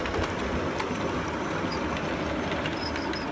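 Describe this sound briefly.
Model railway locomotive running on track, its motor whirring and wheels rattling along the rails, with a few faint high squeaks.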